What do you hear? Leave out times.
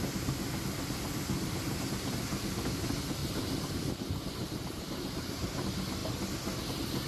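1947 Baldwin Mikado steam locomotive running with a steady rumble.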